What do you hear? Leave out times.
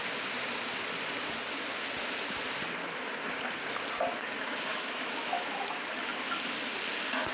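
Steady rush of a nearby stream, with a few faint splashes and knocks from hands working in a pot of water.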